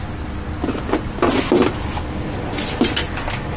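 Hands handling electrical cables, plastic connectors and a power strip on a tabletop: scattered clicks and knocks, the loudest cluster a little before halfway, a few sharp ticks about three seconds in, and another knock at the end.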